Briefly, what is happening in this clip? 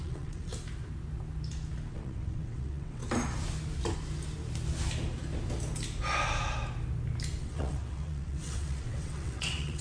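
Chopsticks and a ketchup bottle clinking and scraping on a steel plate while eating: scattered light clicks and knocks over a steady low hum.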